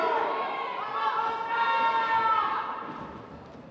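Shouting voices in a lucha libre crowd in a large hall: two long, drawn-out calls, the second a little over a second in, then dying down toward the end.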